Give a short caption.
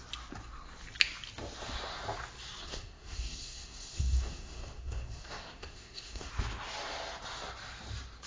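Pages of a large hardcover book being turned one after another: stiff paper swishing and rustling under the hands.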